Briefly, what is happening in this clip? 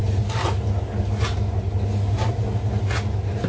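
Steel bricklaying trowel scraping and clinking against mortar, a plastic mortar bucket and clay bricks, about a dozen sharp clicks and scrapes spread through, over a steady low mechanical hum.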